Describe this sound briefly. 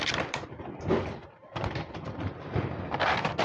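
Stray cats eating cat food close by, a long irregular run of crunching and crackling noises, louder at times.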